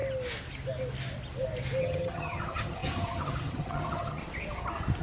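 Village chickens and other birds calling over and over, short arched calls at first, then busier clucking and chirping from about two seconds in. A few soft swishes of a straw broom on packed earth in the first seconds.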